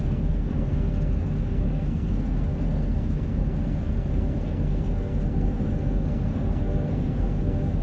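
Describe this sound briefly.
Steady road and engine drone heard inside a vehicle travelling at highway speed: a heavy low rumble with an even, unchanging hum.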